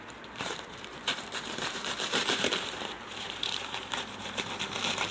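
Black plastic stretch-wrap on a parcel crinkling and crackling in irregular bursts as it is pulled and torn away by hand.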